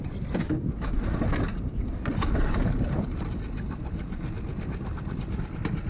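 Honda four-stroke tiller outboard motor running at low speed, with a few sharp knocks as the motor is handled.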